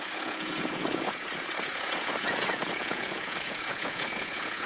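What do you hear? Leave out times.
A wood lathe running while a hand-held chisel cuts into the spinning workpiece and peels off long shavings. The cut makes a steady scraping hiss over the lathe's running, and its pitch shifts now and then as the tool moves.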